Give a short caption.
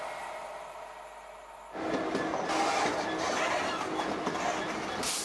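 A train running through the station on the main line.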